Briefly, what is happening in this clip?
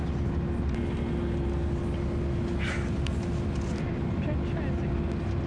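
Airliner cabin noise.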